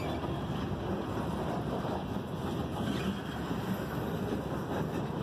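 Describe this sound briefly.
Freight cars, covered hoppers and boxcars, rolling steadily past: a continuous rumbling rush of steel wheels on rail, with wind noise on the microphone.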